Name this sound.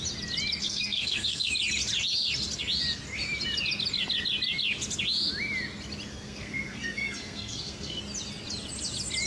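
house sparrow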